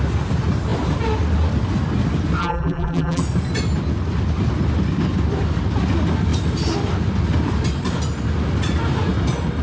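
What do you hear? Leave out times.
Freight train cars rolling past close by: a steady rumble with frequent clacks of the wheels over the rail joints.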